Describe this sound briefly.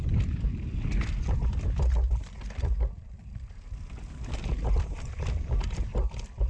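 Mountain bike riding fast down a rough dirt singletrack: a constant low rumble of tyres on dirt, with frequent clicks and rattles of the bike over roots and rocks.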